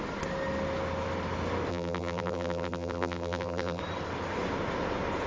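Crane truck's diesel engine running as the truck creeps forward, heard from inside the cab. A deeper engine drone comes in under a second in and holds steady.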